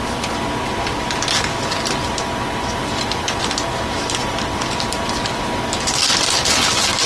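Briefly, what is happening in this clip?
Fingers rummaging in a small plastic bag of metal brads: the bag crinkles and the brads click against one another.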